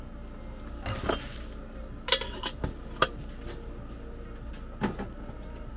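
Stovetop kettle handled and set down on a gas stove's grate: a short rustle, then a clank with a brief metallic ring, a couple of sharp clicks and a final knock, over a steady low hum.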